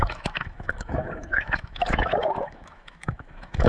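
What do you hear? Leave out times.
Water gurgling and bubbling heard from underwater, muffled.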